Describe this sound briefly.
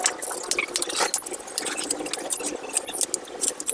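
Knife blade shaving and whittling a wooden sheath piece by hand: faint, irregular scraping clicks.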